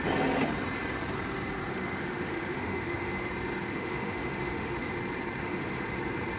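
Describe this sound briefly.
Clausing SUP6BVSCNC CNC bed mill running.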